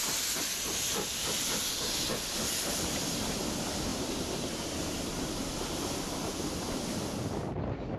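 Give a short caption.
Isle of Man Railway Beyer, Peacock narrow-gauge steam tank locomotives starting away with a loud, steady hiss of escaping steam and a regular chuffing beat.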